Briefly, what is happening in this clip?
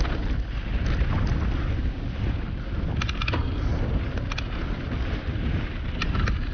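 Wind buffeting the microphone of a bike-mounted camera on a cross-country mountain bike riding rocky singletrack: a steady low rumble with frequent sharp clicks and rattles from the bike and its tyres on stones.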